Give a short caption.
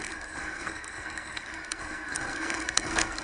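Motorcycle engine running while riding in slow city traffic, with wind noise and scattered clicks; its pitch rises a couple of times as it accelerates.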